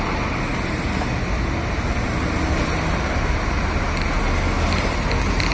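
Steady cabin noise inside a moving city bus: engine and road rumble, with a few faint clicks near the end.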